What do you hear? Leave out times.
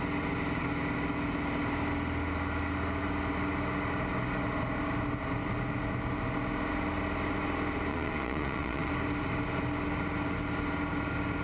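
Scottish Aviation Bulldog's four-cylinder Lycoming piston engine and propeller running steadily in flight, heard inside the closed cockpit.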